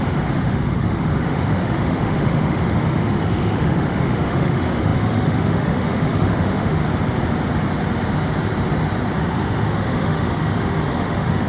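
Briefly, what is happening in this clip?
Diesel engines of fire trucks idling steadily: a continuous low rumble.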